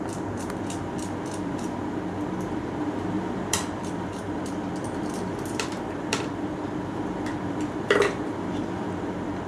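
A few small, sharp clicks and taps of a screwdriver and small parts being handled on a miniature 9-volt DC motor, spaced out over several seconds, over a steady low hum.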